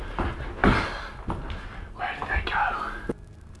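Footsteps climbing carpeted stairs: a series of dull, uneven thumps, with a breathy whisper about two seconds in.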